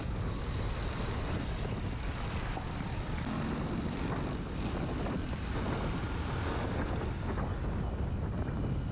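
Motorcycle engine running at road speed, with steady wind and road rush on the onboard camera's microphone.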